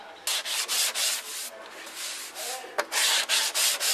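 Sandpaper rubbing by hand over body filler on a 2005 Ford Escape's rear wheel arch during rust repair, in rhythmic back-and-forth strokes. It starts about half a second in and quickens to about three or four strokes a second near the end.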